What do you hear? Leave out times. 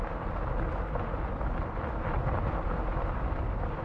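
Wind rushing over the microphone of a camera riding on a bicycle, mixed with the rolling noise of its tyres on a dirt trail.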